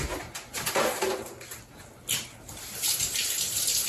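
A few light knocks in the first couple of seconds, then a kitchen sink tap running in a steady stream from about three seconds in.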